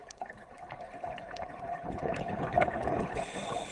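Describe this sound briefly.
Scuba regulator breathing heard underwater.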